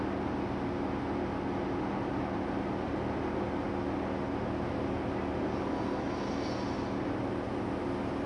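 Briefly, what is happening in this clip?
Steady drone of running machinery at an even level.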